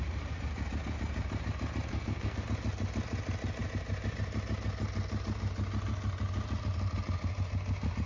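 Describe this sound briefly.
Ducati 1198's 90-degree L-twin engine idling steadily, with a fast, even pulsing beat.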